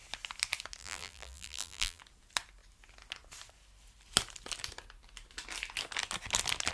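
Clear plastic wrapping crinkling and tearing as it is pulled off a straight razor. The crackles come in bunches, sparse in the middle and busiest near the end.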